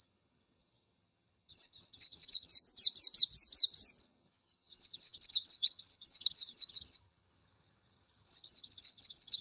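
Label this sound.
white-eye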